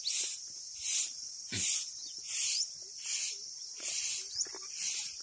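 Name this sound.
goat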